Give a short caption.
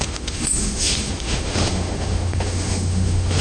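Rain fly nylon rustling as its Velcro corner strap is fastened around the tent frame.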